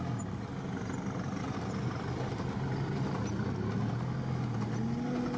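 Off-road vehicle's engine running steadily under way, heard from inside the cabin, with a steady rush of road noise. The engine note drops about half a second in and climbs again near the end.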